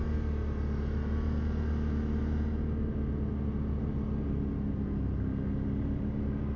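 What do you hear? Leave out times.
Can-Am ATV engine running steadily under way at trail speed.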